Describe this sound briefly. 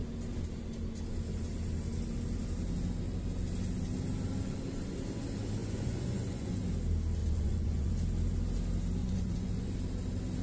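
LiAZ-4292.60 city bus's diesel engine and drivetrain running, heard from inside the cabin.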